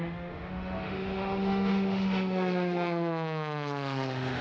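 MXS-RH aerobatic monoplane's piston engine and propeller running hard in flight. Its pitch falls steadily over the last couple of seconds.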